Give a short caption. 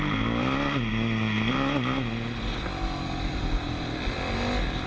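ATV engine running under varying throttle on a trail ride.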